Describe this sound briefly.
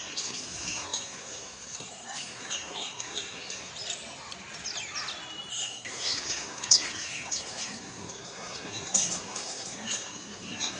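A flock of house sparrows chirping: many short, quick chirps overlapping throughout.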